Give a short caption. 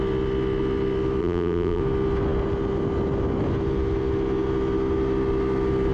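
50cc moped's single-cylinder engine running at a steady high pitch while cruising near its top speed, with wind rumbling over the microphone.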